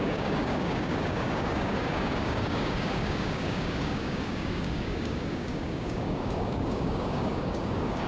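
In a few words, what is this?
ocean surf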